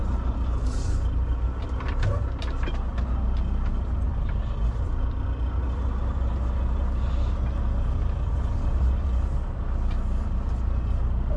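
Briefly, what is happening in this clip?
Semi-truck diesel engine running with a steady low rumble while the truck is slowly manoeuvred.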